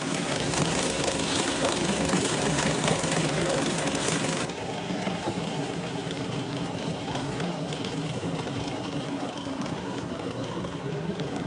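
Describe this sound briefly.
A car driving slowly, its engine humming steadily under tyre and road noise.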